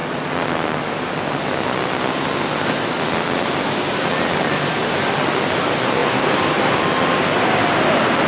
Radio noise and static
I've scanned the radio frequencies with an old radio and recorded with my Tascam DR-05 via the headphone jack. You can hear some weird looping patterns and sound fragments from random radio stations.
buzz, random